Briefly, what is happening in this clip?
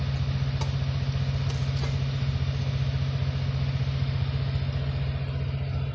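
Banana slices deep-frying in a pot of hot oil.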